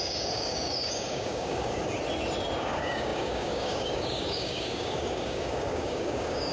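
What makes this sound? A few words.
ambience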